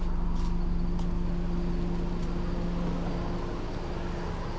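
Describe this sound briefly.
A motor running with a steady hum and low rumble.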